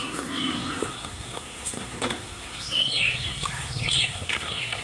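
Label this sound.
cow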